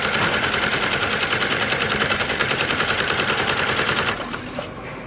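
Industrial sewing machine stitching through thick filter-bag felt at a rapid, even rate, stopping abruptly about four seconds in; a few faint clicks follow.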